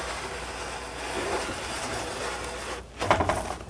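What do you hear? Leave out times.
Heavy wooden beams being slid and shifted against stacked pallets and the trailer: scraping and rubbing, broken by a series of sharp wooden knocks and thuds.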